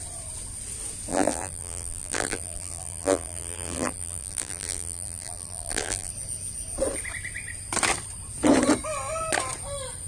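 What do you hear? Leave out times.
Mud-covered plastic toys being picked up and set down on a board.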